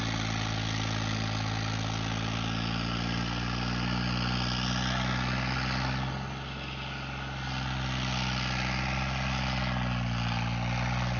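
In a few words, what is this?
tractor engine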